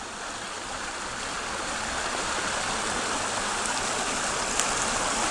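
Water from an underground spring gushing out of the rocks into a small creek, a steady rushing that grows louder over the first few seconds, with a faint tick near the end.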